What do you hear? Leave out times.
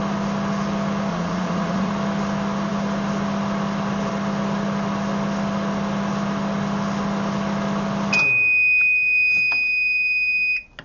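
A 1980 Sharp Carousel II microwave oven running on high with a steady hum, its repaired magnetron heating a mug of water.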